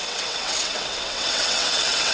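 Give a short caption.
A white Tata hearse van's engine running as the van moves slowly past at close range, over steady street noise with voices.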